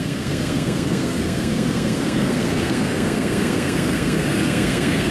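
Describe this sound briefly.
Recorded ocean surf on a sandy beach.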